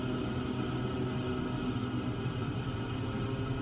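Cessna 340's twin turbocharged six-cylinder piston engines running at low power while taxiing in to park, heard from inside the cabin as a steady drone. The sound cuts off abruptly near the end.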